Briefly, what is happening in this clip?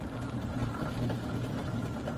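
Fowler steam roller working, a steady low mechanical rumble with rapid clicking.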